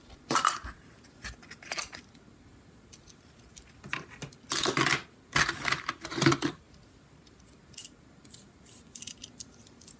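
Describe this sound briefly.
Hard plastic surprise eggs and small toys being handled and opened over a plastic bucket: irregular clicks, snaps and rattling clatter, in bursts with short pauses.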